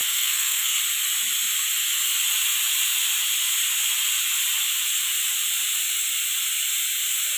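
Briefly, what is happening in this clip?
Stovetop pressure cooker venting steam from under its pressure weight.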